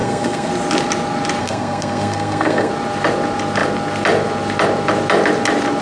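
Light clicks and rubbing of a plastic wing nut being spun by hand off the threaded stud that holds an air filter element on a small engine, sparse at first and coming quicker and louder in the second half. A faint steady hum runs underneath.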